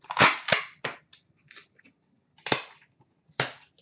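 Hard cardboard card boxes and cards being handled and set down on a glass counter: a run of sharp, irregular clacks and knocks, the loudest about half a second in.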